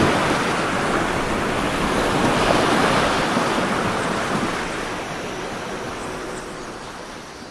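Water splashing and churning as a brown bear thrashes in a pool: a loud rush that starts suddenly and fades slowly over the last few seconds.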